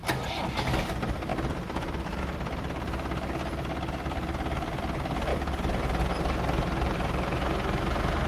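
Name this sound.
forklift engine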